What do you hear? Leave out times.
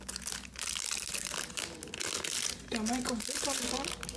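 Clear plastic wrap on a trading-card pack crinkling and tearing in repeated bursts as it is slit with a pocketknife and pulled off.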